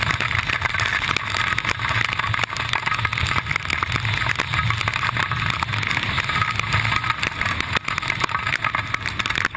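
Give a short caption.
Steady wind rushing over a GoPro action camera under an open parachute canopy: a loud low rumble with a rough hiss and fine crackle throughout.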